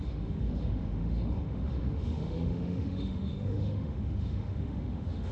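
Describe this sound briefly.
Steady low background rumble, like distant traffic.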